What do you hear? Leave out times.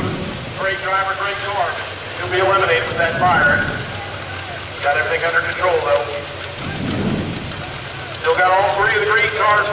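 Indistinct talking, quieter than the commentary around it, with short low rumbles between the phrases.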